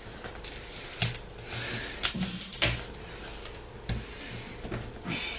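Scissors snipping and hands working at a parcel's wrapping: scattered, irregular clicks and small knocks with light rustling.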